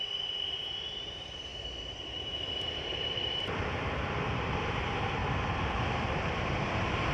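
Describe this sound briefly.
Twin turbofan engines of a MiG-29 fighter.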